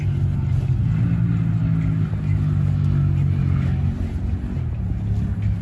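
A low, steady engine drone that shifts slightly in pitch about half a second in and again near the end.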